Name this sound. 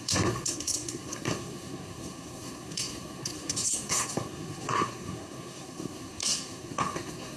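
kitchen tongs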